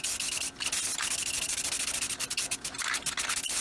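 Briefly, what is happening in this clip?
A rag rubbing over the face of a steel truck wheel, wiping on aluminum-colored paint in repeated scrubbing strokes.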